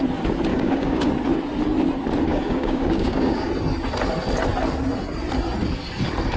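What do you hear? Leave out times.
Mountain bike rolling fast down a dirt and gravel trail: a steady rumble of knobby tyres on the ground, with short rattles and clicks from the bike over bumps.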